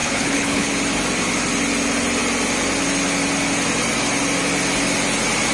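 Marine diesel engines running steadily in a ship's engine room: a loud, unbroken drone with a steady hum.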